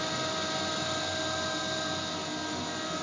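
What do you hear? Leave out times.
Lupamat screw air compressor and Mikropor refrigerated air dryer running.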